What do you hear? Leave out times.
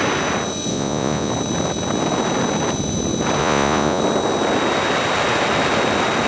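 E-flite Blade 400 electric RC helicopter in flight, heard from a camera on board: loud, steady rush of rotor wash with a thin high whine from the electric motor and gears that shifts slightly in pitch now and then.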